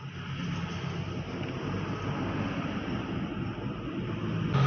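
A vehicle running, its steady rumble growing louder, then a sudden jump to a louder, steady hum near the end.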